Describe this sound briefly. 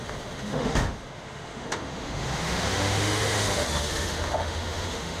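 Van engines running, with a few sharp knocks such as doors shutting.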